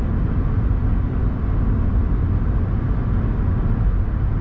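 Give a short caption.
Car driving along a road: a steady low rumble of tyre and engine noise.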